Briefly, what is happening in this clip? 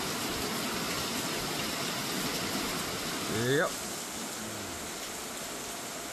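Heavy downpour of rain, a steady, even hiss.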